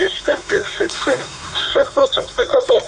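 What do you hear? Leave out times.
Speech from a broadcast playing through a loudspeaker in a small room, with a faint high whine that comes and goes.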